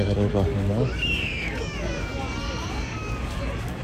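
Passers-by talking outdoors: a voice speaking briefly, then a high sliding call about a second in, followed by a longer high, wavering sound.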